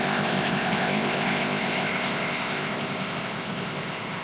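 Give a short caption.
A long freight train of coal-laden open wagons rolling past on the track with a steady rumble and rattle of wheels.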